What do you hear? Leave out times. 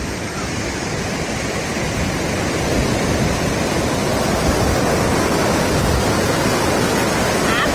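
Ocean surf breaking and washing up a sandy beach, with wind buffeting the microphone.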